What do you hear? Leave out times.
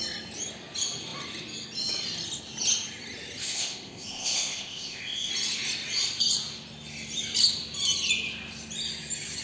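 A flock of small parrots chattering, with overlapping shrill squawks and chirps that come in quick irregular bursts and rise and fall in loudness.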